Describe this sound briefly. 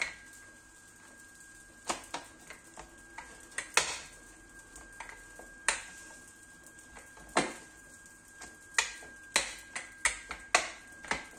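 Plastic rolling pin clacking and knocking on a plastic cutting board as dough is rolled out.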